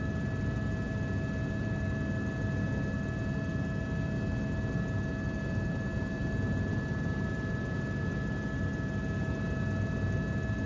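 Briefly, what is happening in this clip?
Helicopter running in steady flight, heard from inside the cabin: a constant low drone of rotor and engine with a few steady high tones over it.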